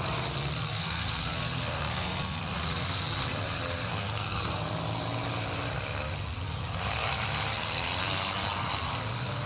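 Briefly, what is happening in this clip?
Several demolition-derby compact cars' engines running and revving together, loud and continuous, their pitch rising and falling as the drivers rev.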